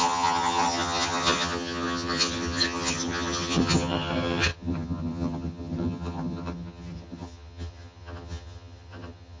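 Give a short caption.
Outdoor ambient noise while walking, with a faint falling whistle-like tone.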